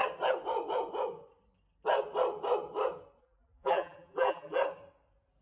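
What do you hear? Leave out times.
Thai Bangkaew dog barking at the camera in short runs of two to four sharp barks, about six runs with brief pauses between.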